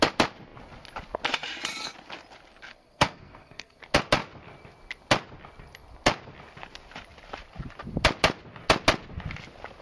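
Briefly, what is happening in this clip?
Rapid rifle gunfire at a shooting stage: about fifteen shots in singles and quick pairs at uneven spacing.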